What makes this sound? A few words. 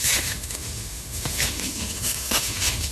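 leaf litter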